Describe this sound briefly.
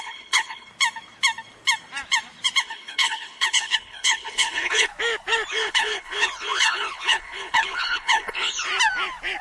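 Eurasian coots calling.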